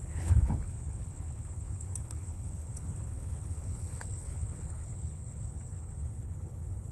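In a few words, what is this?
ambient noise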